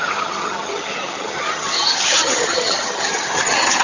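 Outdoor park background with faint distant voices, and a skateboard's wheels rolling on asphalt, a hiss that grows louder in the second half as it approaches.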